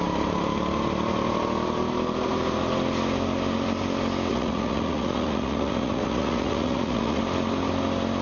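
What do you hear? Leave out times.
A go-kart engine heard from on board, revving continuously as the kart laps the track, its pitch rising and falling with the throttle through the corners.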